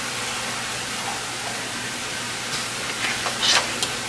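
Steady background hiss of room tone, with a few light clicks and taps about two and a half to three and a half seconds in from handling a small electric spice grinder.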